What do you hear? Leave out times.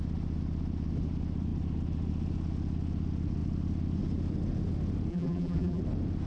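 Harley-Davidson V-twin motorcycle engine running steadily under way.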